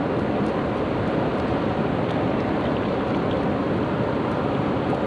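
Hill stream rushing over rocks: a steady, even rush of water that doesn't change.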